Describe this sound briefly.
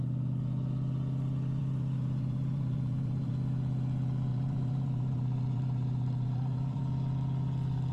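Land Rover Discovery's V8 engine with a tuned camshaft, running loud at steady, held revs under load as the vehicle crawls up a steep slope.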